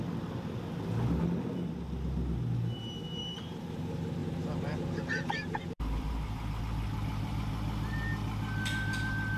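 Car engines idling close by: a Dodge Charger's V8 running at low revs with a short rise about one and a half seconds in, then, after a cut, another engine idling right beside the microphone with a steady deep drone.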